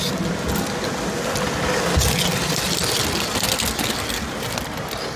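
G-scale model train running on its track: a steady running noise with scattered sharp clicks and one louder knock about two seconds in.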